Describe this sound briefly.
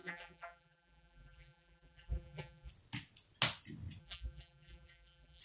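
Plastic K'nex rods and connectors clicking and rattling as pieces are snapped on and the chain is handled.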